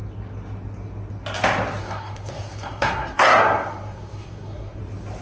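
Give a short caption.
A series of about eight sharp knocks and bangs at uneven intervals, each dying away quickly, like a door or drawer being knocked or shut.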